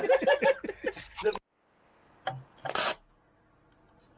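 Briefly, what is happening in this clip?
People talking and laughing, broken by two short sharp clicks.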